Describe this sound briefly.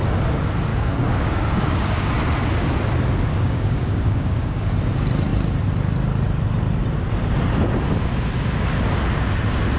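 Steady road and traffic noise heard from a moving motorbike in city traffic: a continuous low rumble of engines and rushing air, with no distinct events.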